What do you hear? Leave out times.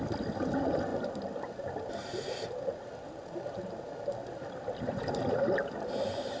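Scuba diver breathing through a regulator underwater: a short hiss on each inhalation.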